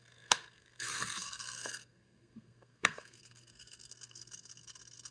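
Arduino useless box at work: a sharp click as its nail arm flips the toggle switch, about a second of servo whirring as the arm pulls back, then a snap as the wooden lid drops shut about two and a half seconds in, followed by a faint buzzing.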